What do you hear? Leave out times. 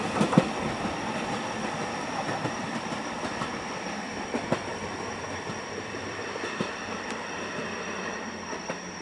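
JR 211 series electric train passing close at speed, its wheels clicking rapidly over the rail joints under the loud running noise of the cars and the growl of its traction motors as it accelerates.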